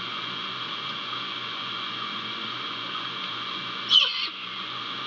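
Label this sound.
owl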